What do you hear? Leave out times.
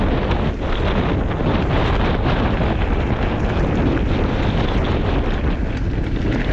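Wind buffeting the microphone over the continuous crunch and rumble of mountain bike tyres rolling on a gravel track.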